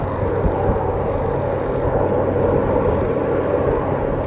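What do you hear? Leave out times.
A Westland Sea King and a Westland Wessex HU5 helicopter flying past together at a distance, a steady drone of their turboshaft engines and rotors.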